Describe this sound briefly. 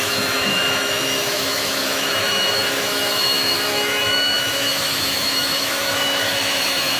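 Electric belt sander running on a wooden plank: a loud, steady motor whine over the rasp of the belt.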